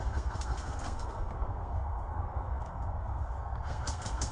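Airsoft guns firing rapid full-auto bursts, a run of sharp clicks about ten a second lasting about a second, then a shorter burst near the end, over a steady low rumble of wind and handling noise on the camera mic.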